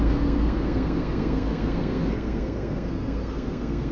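A steady low rumble with a hiss over it, easing off slightly as it goes.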